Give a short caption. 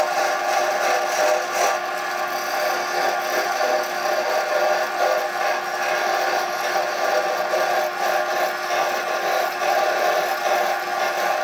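Wood lathe motor running with a steady whir while a cloth is rubbed against the spinning spalted cherry goblet to apply friction polish.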